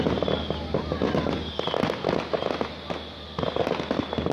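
Fireworks display: a rapid, irregular run of bangs and crackles from bursting shells, with a steady high tone and a low hum underneath.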